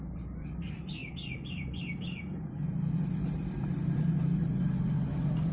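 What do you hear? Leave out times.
Steady low background hum.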